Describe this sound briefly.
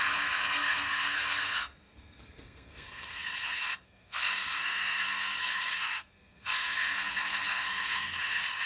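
Steel pinion gear ground against a thin abrasive disc spun by a bench-mounted electric motor.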